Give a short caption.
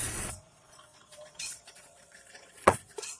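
Hatchet blows on the wooden bed-frame rail and the turned leg at their joint: sharp single knocks, several in threes.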